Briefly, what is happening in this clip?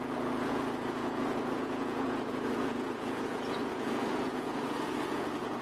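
Gravely 432 walk-behind tractor's engine running steadily under load, driving a rotary power brush that sweeps snow.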